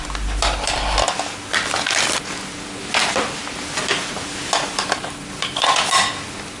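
Sparse light clicks and taps of plastic Petri dishes being handled and set down on a lab bench, some in quick pairs, at irregular intervals.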